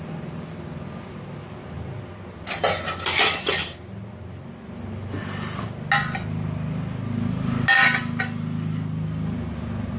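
Stainless steel plate and steel mixer-grinder jar clattering and clinking as they are handled on the kitchen counter, in three short bouts, with a sharp knock about five and a half seconds in. A steady low hum runs underneath.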